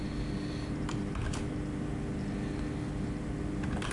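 Computer keyboard being typed on: a few short key clicks about one and a half seconds in, over a steady low hum.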